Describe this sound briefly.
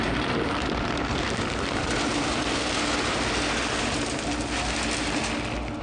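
Hardwood smoking pellets pouring from a bag into a Traeger pellet grill's metal hopper.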